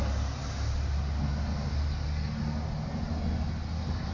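Wind buffeting the microphone of a bike-mounted camera while cycling along a paved street, a steady low rumble mixed with tyre and road noise.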